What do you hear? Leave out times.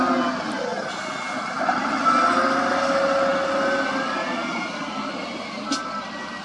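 SDLG wheel loader's diesel engine running and revving as it works, with a whine that rises and falls in pitch.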